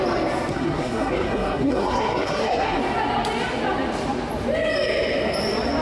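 A futsal ball being kicked and bouncing on the court floor in an echoing sports hall, with young players' voices calling out.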